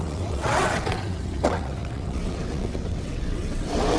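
BMX bike tyres rolling and scuffing on a concrete skatepark bank as the rider goes into a nollie barspin, with a short rasping scrape under a second in, a sharp knock about one and a half seconds in and another scrape near the end, over a steady low rumble.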